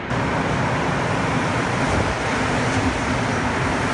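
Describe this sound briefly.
Rubber-tyred Montreal Metro train running through a station, a steady hum and rumble.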